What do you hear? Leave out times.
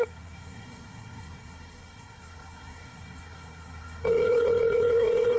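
Phone ringback tone playing through a smartphone's speaker.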